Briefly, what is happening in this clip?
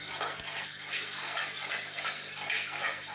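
Aquarium water bubbling and splashing without a break, over a steady low hum from the tank's running equipment.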